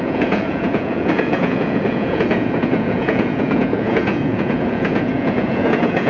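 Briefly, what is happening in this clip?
A double-stack intermodal freight train's container well cars rolling past with a steady rumble, wheels clicking over the rail joints.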